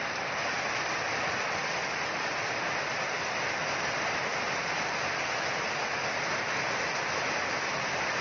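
Steady rain falling, a dense even hiss with no breaks.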